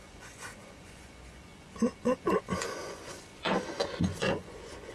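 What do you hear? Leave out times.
Light clicks and taps of small metal lens parts and a metal tool being handled: a few faint ticks.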